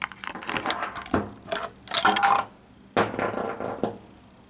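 Clear plastic packaging tube of a carbide bur being handled and opened as the bur is taken out: rapid clattering and scraping of plastic in two spells, with a short pause about three seconds in.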